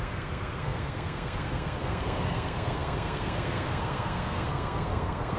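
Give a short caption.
Wind rumbling on the microphone over the steady wash of ocean surf breaking on a rocky shore.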